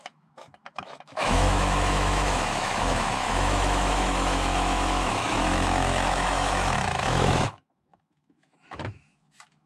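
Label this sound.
power saw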